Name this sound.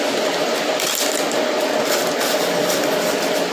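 plastic bag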